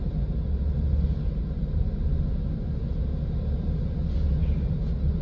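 A van's engine running at low speed, heard inside the cabin as a steady low rumble while the van is slowly maneuvered back into a parking spot.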